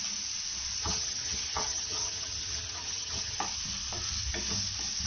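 Diced carrot, green beans and onion sizzling in oil in a nonstick frying pan, a steady high hiss. A wooden spatula stirs them, scraping and tapping against the pan about seven times.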